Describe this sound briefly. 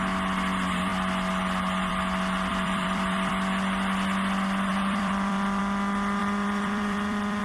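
1977 Lola T440 Formula Ford's 1600 cc four-cylinder engine at racing revs, heard from the cockpit.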